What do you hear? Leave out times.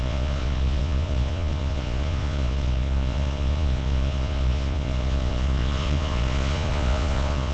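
Steady low rumble of a truck's engine and tyres at highway speed, heard from inside the cab, with a faint steady high tone over it.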